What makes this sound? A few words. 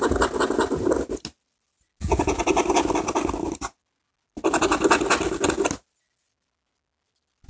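scratch-off ticket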